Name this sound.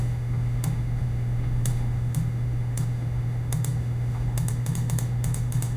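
computer clicks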